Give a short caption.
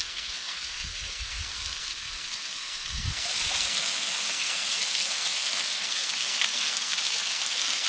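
Thin waterfall trickling down a rock face and splashing at its foot.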